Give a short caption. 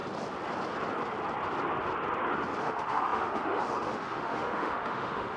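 Saab JAS 39 Gripen fighter's single Volvo RM12 turbofan heard from the ground during its display pass.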